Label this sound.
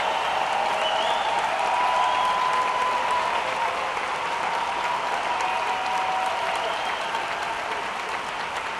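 audience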